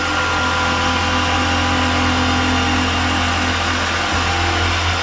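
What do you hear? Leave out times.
Electric orbital car polisher running steadily on paintwork during a medium-cut polishing stage: an even motor whirr with a low hum and a thin whine.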